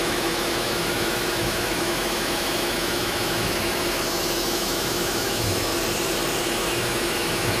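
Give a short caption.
1995 Haas VF-3 CNC mill machining an aluminium block: a steady hiss from the mist blast at the cutter over a steady hum from the running spindle.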